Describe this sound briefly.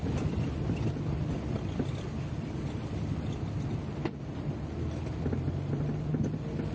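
Car driving slowly on a wet, muddy dirt road in the rain, heard from inside the cabin: a steady low engine hum with road and rain noise over it.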